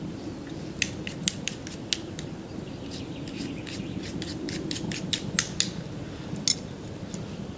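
A run of about twenty light, sharp clicks from camp gear being handled while a tent is taken down. It starts after about a second and a half and stops a couple of seconds before the end.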